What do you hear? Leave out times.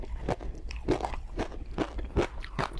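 Crushed ice coated in matcha powder being bitten and chewed: a dense, continuous run of crisp crunches.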